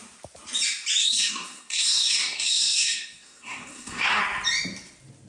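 Loud, shrill animal calls coming in three bursts, with quieter scuffling between them.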